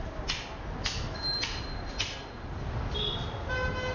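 A butcher's heavy knife chopping into a hanging goat carcass: four sharp strokes about half a second apart, over a steady low background rumble. Near the end a vehicle horn gives a short steady toot.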